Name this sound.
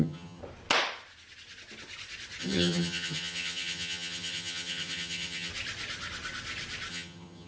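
hands rubbing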